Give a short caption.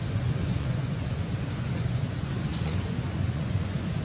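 Steady low outdoor rumble.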